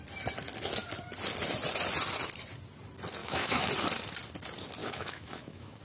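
Aluminium foil crinkling and rustling as a foil-wrapped packet of cooked fish is pulled open, in two longer stretches of crackling with small clicks between.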